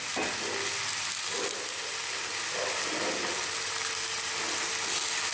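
Raw chicken legs and onions sizzling steadily in fat in a hot steel pan, frying.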